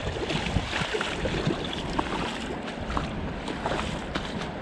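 Wind buffeting the microphone over the steady rush of a fast-flowing river running high after rain.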